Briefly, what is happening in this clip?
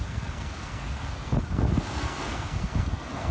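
Water rushing down a fibreglass water slide.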